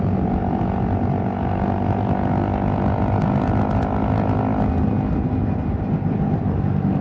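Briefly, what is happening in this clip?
Yamaha XSR155's single-cylinder engine running under way, with wind noise on the helmet-mounted microphone.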